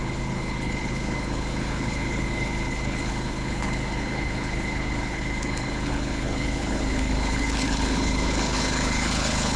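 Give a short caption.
A motor or engine running steadily at one pitch.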